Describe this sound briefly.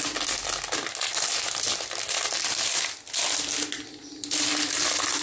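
Plastic clothing packaging crinkling and rustling as clothes are handled and unwrapped, in an irregular run of crackles.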